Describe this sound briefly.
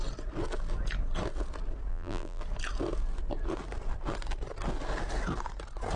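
Close-miked biting and chewing of frozen ice coated in matcha and milk powder: a dense, continuous run of crisp crunches.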